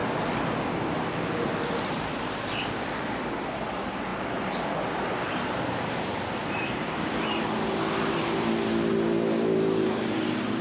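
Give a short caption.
Road traffic passing close by on a busy multi-lane road.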